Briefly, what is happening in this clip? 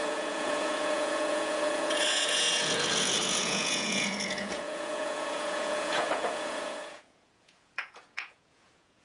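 Wood lathe running while the spinning wooden pot maker is hand-sanded with sandpaper.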